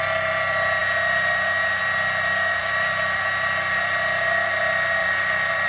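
Mini lathe's small electric motor and spindle running at a steady speed with a constant whine, while the cutting tool is fed along a spinning softwood dowel.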